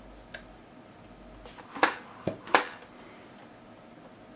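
Spring-plunger Nerf gun fired at a perforated metal screen: three sharp clacks close together about two seconds in, as the gun goes off and the dart smacks into the screen.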